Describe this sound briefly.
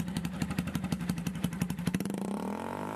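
Honda Bros 160's single-cylinder engine through a straight-through open exhaust: idling with a choppy beat.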